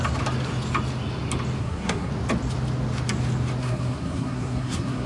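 Light, irregular clicks and taps of a rubber power steering hose and its hose clamp being handled and pushed onto a metal cooler line, over a steady low hum.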